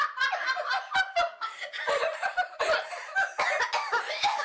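People laughing loudly in a fast, broken run of ha-ha-ha pulses.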